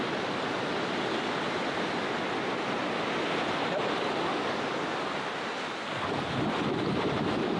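Ocean surf on a beach: a steady wash of small waves, rising louder from about six seconds in as a wave breaks and rushes up the sand.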